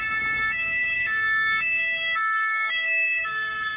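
French ambulance's two-tone siren, switching between a high and a low note about every half second.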